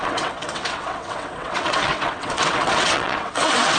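Reefing zipper on a 24-square-foot Balogh BatWing kayak sail being drawn closed by hand: a rasping run of zipper teeth with the sail cloth rustling, loudest in a stretch near the end.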